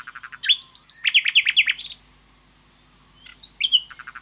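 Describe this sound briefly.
Assorted bird calls.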